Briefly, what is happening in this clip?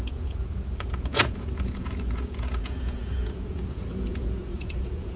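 Small Torx screwdriver driving screws into a laptop's bottom cover: scattered light clicks and taps of the bit and screws against the panel, over a steady low hum.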